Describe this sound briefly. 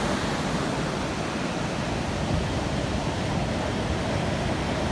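Ocean surf breaking on a sandy beach: a steady, continuous rush of waves.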